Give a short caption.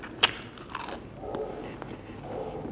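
Close-miked biting and chewing of cheese pizza with a crisp, browned crust: repeated crunches and wet mouth clicks.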